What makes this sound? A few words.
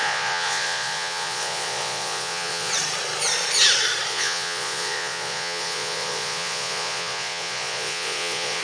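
vehicle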